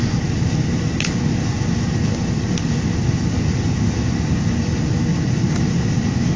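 Steady low background rumble, with one sharp click about a second in.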